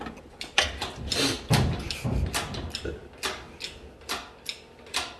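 Engine hoist and its lifting chain working a small-block Chevy 350 out of the truck: irregular metallic clicks and knocks, a few a second, with a heavier thump about one and a half seconds in.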